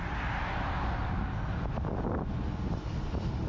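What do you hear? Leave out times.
Wind rushing steadily over an action camera's microphone while riding along a road, with a faint whine that drifts up and down in pitch and a few short knocks.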